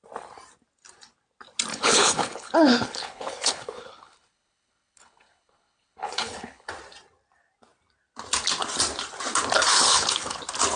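People eating rice and fish curry by hand from steel plates: chewing, and fingers mixing rice against the plates, which becomes a dense run of small clicks and smacks in the last three seconds. A short vocal sound that rises and falls in pitch comes about two and a half seconds in.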